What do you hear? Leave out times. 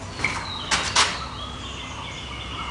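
Birds calling in the background, short high calls.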